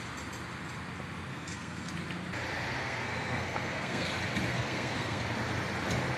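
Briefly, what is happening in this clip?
City road traffic: a steady wash of passing cars and buses on a nearby street.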